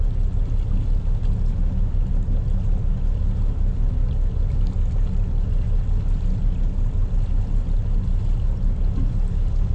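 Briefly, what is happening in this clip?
A 40-year-old trawler's diesel engine running steadily while the boat is underway: a deep, even rumble with a quick, regular pulse.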